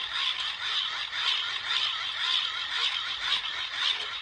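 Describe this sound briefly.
K-TOR Pocket Socket hand-crank generator being cranked: a steady geared whir with a whine that wavers up and down.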